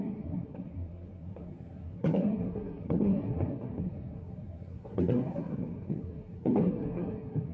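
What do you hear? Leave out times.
Aerial firework shells bursting.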